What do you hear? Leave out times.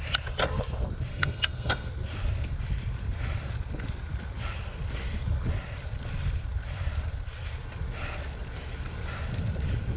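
Wind buffeting the microphone and a low rumble while a cyclocross bike rides over grass.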